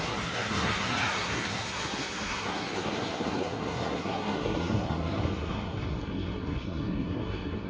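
Southwest Boeing 737 on final approach passing low overhead: steady jet engine noise whose whine slides down in pitch as the plane passes and moves away, the high hiss fading over the last few seconds.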